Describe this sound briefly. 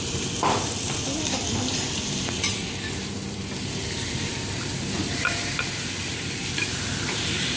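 Wagyu beef steaks sizzling steadily on a steel teppanyaki griddle.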